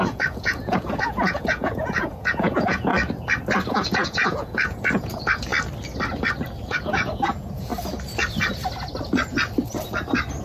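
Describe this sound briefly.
Runner ducks quacking softly now and then while foraging, with many quick clicks and snaps from their bills working through the ground.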